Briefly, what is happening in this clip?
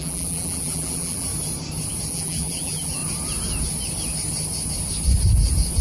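A steady, high-pitched insect chorus, continuous through the whole stretch.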